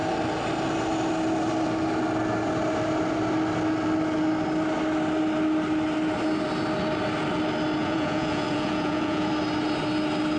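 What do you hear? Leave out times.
Twin turbofan engines of a Boeing 767-300ER taxiing at low thrust: a steady jet whine and rumble with held tones.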